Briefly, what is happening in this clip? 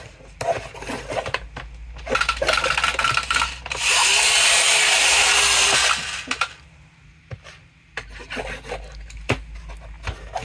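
Plastic magnetic pen scratching and tapping on the screen of a MegaSketcher magnetic drawing board in short, irregular strokes.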